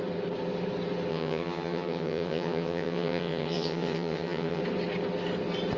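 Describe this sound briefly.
Steady machine hum with several fixed tones under a noisy background.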